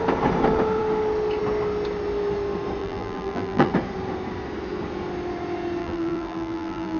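Running sound inside the motor car of a JR 211 series 5000 electric train: the motor whine glides steadily down in pitch as the train slows, over rail noise, with a few clicks about half a second in and a single sharp knock about three and a half seconds in.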